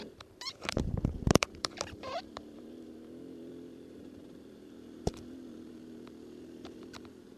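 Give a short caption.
Dirt bike engine running under way.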